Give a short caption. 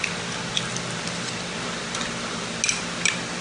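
Eating sounds.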